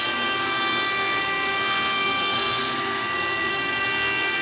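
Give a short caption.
Steady machine-shop hum of running machinery, with several high whining tones that slowly swell and fade.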